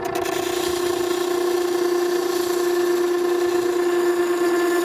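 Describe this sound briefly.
Makita 9820 electric water stone grinder running with a steady hum while a chisel's bevel is ground freehand on the wet wheel.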